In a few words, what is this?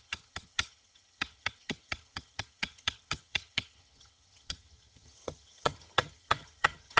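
hatchet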